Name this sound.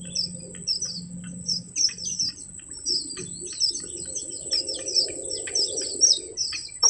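baby birds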